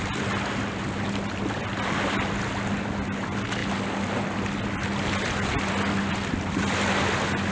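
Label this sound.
waves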